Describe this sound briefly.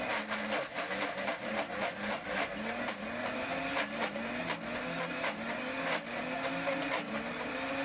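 Countertop blender running at high speed, crushing ice into a milky drink.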